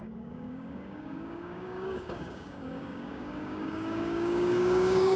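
Supercharged 3.2-litre V6 petrol engine of a VW Caddy van accelerating hard as it approaches. The revs rise, drop at a quick gear change about two seconds in, then climb again, louder toward the end.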